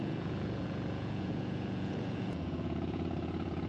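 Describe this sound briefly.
Motorcycle engine running steadily while riding, with wind and road noise, heard from the bike itself behind its windscreen.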